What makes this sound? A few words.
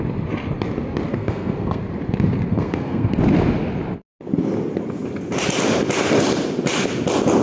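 firecrackers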